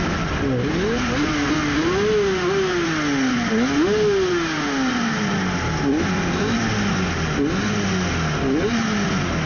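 Classic race motorcycle engine heard onboard at racing speed, with wind rushing past. The revs fall, climb and fall again through the corners, and in the second half several short throttle blips jump the pitch up while the note steps down overall.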